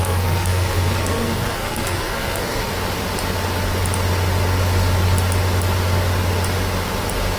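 Computer mouse clicking lightly and irregularly, about fifteen faint clicks over several seconds, over a steady low background hum.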